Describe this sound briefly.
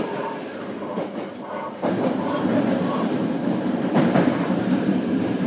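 Running sound inside a JR Kyushu BEC819 DENCHA battery-electric train car as it travels.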